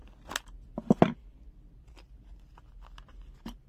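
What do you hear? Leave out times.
Scissors cutting through a tool's cardboard-and-plastic retail card: scattered sharp snips and clicks with card rustling between them.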